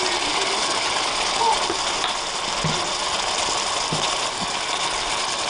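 Pepper mill being twisted, grinding black pepper over curry that sizzles steadily in a stainless steel pan, with a few light clicks around the middle.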